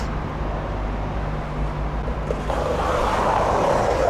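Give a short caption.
Steady low hum of a large, reverberant warehouse.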